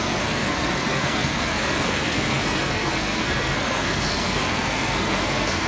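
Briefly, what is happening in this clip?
Stainless-steel tube mills running: a steady, even machine din from the motors and roll stands of the production line.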